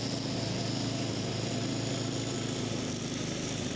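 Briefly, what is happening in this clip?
Petrol engine of a wheeled, self-propelled string trimmer (Flo Blue Bird) running steadily at full working speed while its cutting line thrashes through dry grass.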